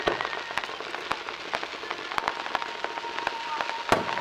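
Aerial fireworks bursting during a finale: a dense crackling of many small pops from crackle and glitter shells, with one louder bang about four seconds in.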